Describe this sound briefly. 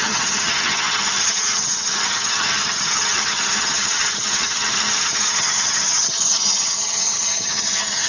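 Stick (shielded metal arc) welding with an E6010 electrode: the arc sizzling steadily as the root pass of a pipe butt joint is laid.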